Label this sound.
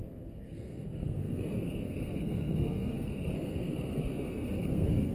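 wind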